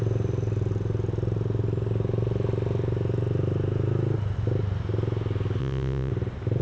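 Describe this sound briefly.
Small automatic scooter's engine running steadily as it rides slowly through traffic, a constant drone broken by many short irregular thumps.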